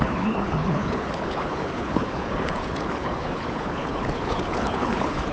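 Steady rushing of river water, with a few faint small clicks scattered through it.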